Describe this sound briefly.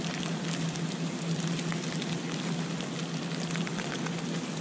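Meat frying in a small skillet over a wood-burning can stove: a steady sizzle scattered with small crackles and pops.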